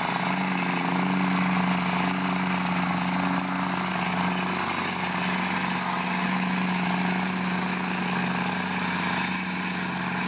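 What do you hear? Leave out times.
Gas-powered vibratory plate compactor running steadily, its small engine and vibrating steel plate tamping down a bare dirt base to compact it before pavers are laid.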